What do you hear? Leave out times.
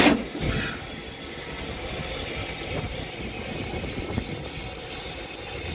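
Steam locomotive standing under steam, giving a steady hiss.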